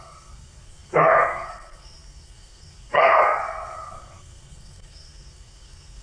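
Roe deer barking: two short barks about two seconds apart, with the tail of an earlier bark fading out at the start. Faint bird chirps can be heard behind them.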